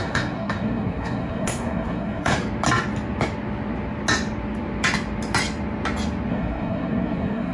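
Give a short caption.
Metal spoon and fork clinking and scraping against a ceramic plate during eating.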